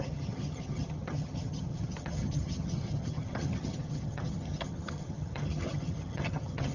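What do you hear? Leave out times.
Chalk writing on a blackboard: about a dozen sharp, irregular taps and short scratches as words are chalked onto the board.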